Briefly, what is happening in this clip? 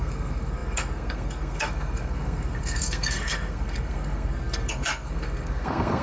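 Sharp metallic clinks of a trailer coupler being latched onto a hitch ball and its safety chains being handled, over a steady low rumble.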